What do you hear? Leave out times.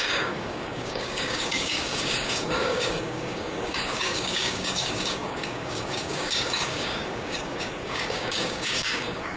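Irregular light clicks and taps of a laptop's small plastic CPU fan and metal cooler being handled and worked over with a small paint brush.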